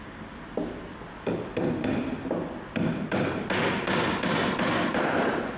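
Hammer blows driving nails into the timber brace of a wooden shuttering (formwork) panel: a few spaced strikes, then a quicker, louder run of about three blows a second from about halfway, each with a short ring.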